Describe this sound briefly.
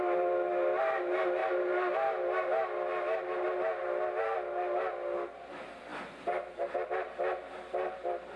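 Steam locomotive sounds: a steady chime whistle over an even beat of exhaust chuffs.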